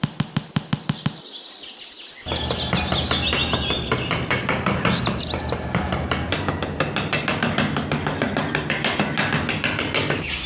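Small metal hand trowel scraping and tapping across fine sand in quick repeated strokes, with birds chirping behind.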